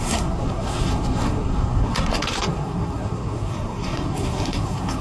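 Small cardboard product box being opened by hand and a tube taken out: scattered light scrapes, taps and rustles, with a short burst of crackling about two seconds in.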